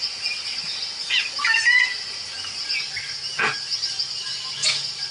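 Forest ambience: a steady high insect drone, with a few short bird chirps a second or two in and two short sharp sounds in the second half.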